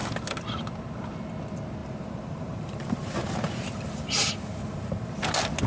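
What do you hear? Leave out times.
Steady low hum inside a car's cabin.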